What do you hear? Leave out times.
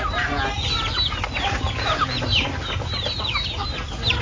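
A flock of chickens clucking and calling, a dense, unbroken chatter of many short high chirps.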